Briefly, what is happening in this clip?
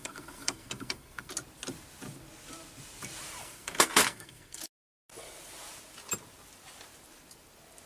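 Irregular metallic clicks and clinks from hand work on a mini lathe's three-jaw chuck: the jaws and the steel parts knocking together as they are adjusted.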